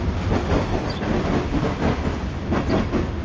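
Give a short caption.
Freight train's tank cars and covered hoppers rolling past at close range: a steady rumble of steel wheels on rail.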